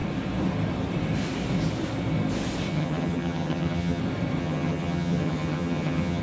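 Sodick AQ35L CNC ram EDM running with a steady low hum as its ram head lowers the electrode. Two short hisses come about one and two seconds in.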